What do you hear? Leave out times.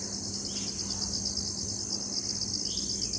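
A steady chorus of insects trilling high and fast, with a few short bird chirps now and then and a low steady hum underneath.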